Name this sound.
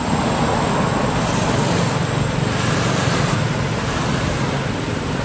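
road traffic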